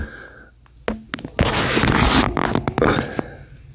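A few faint clicks, then about two seconds of close rustling and scratching handling noise with small clicks, which stops short of the end.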